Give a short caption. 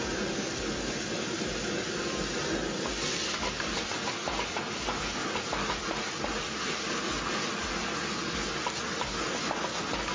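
Beef tenderloin slices searing in a very hot wok over a gas flame.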